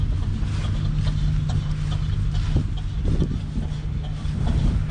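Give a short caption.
Valtra T235 Active's 7.4-litre six-cylinder diesel engine idling steadily with an even low hum.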